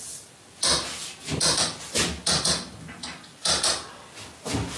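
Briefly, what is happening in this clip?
Handling noise.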